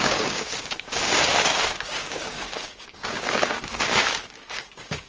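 Crumpled brown kraft packing paper crinkling and rustling as it is pulled out of a cardboard box by hand. It comes in two main spells and dies away near the end.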